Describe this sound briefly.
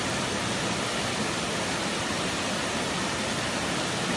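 Water rushing steadily over the small cascades of a forest stream.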